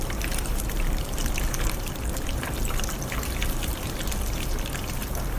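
Stuffed egg halves with a minced-pork and vegetable filling frying in a pan of hot oil over medium-low heat: steady sizzling with many small crackles from the bubbling oil.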